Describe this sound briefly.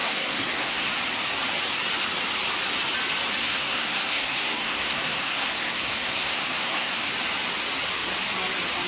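Steady rushing of a mountain stream's water pouring over rocks.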